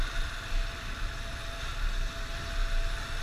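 Motorcycle engine running as the bike rolls along at low speed, with wind buffeting the microphone as a fluctuating low rumble.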